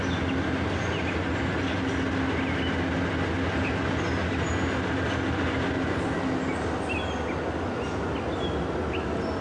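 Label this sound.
diesel locomotive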